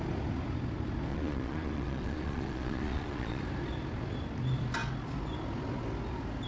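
Steady low rumble of road vehicle noise, with a single sharp click about four and a half seconds in.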